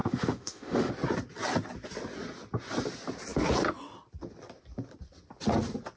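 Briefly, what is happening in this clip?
A cardboard mailing box being torn open and handled.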